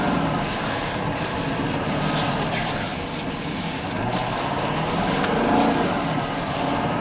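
Car engine working hard as the car ploughs through deep snow, its pitch rising and falling with the throttle, heard from inside the cabin.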